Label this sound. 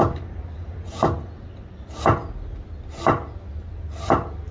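knife chopping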